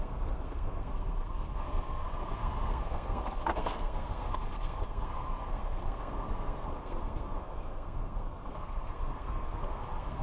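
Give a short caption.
New-model Suzuki Jimny driving along: a steady rumble of engine and tyres on the road.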